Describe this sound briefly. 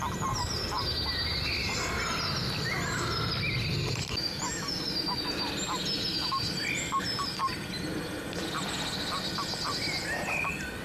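Breeding chorus of pond frogs: many short clucking calls overlapping continuously, with higher chirping calls above them.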